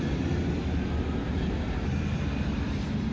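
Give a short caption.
Steady roadside noise of heavy highway traffic rumbling past.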